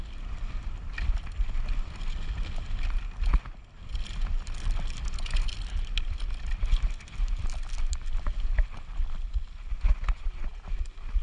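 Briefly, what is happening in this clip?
E-bike ridden fast over a rough forest trail: continuous rumble from the bumps, with frequent rattles and knocks from the bike and camera mount.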